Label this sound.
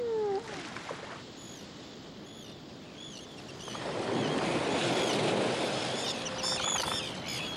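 foghorn, seabirds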